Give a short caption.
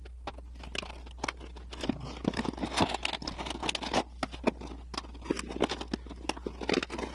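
A box cutter blade sawing through the thin plastic wall of a motor oil jug, giving an irregular run of scratchy cutting strokes and clicks.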